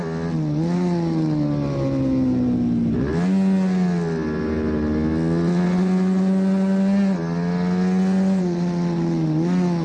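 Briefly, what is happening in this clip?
Mini racing motorcycle's small engine run hard at high revs, climbing in pitch under throttle and falling away into corners, with sudden dips at gear changes and quick blips, over and over through the lap.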